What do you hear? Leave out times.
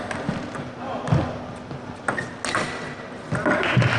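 Table tennis rally.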